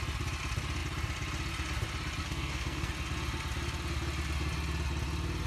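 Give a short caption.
A classic motorcycle's pushrod engine idling steadily.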